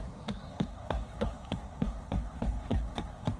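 Quick, even tapping with a hand tool against stone and packed clay, about three sharp knocks a second, as clay is worked in around a stone slab at the edge of a fire pit.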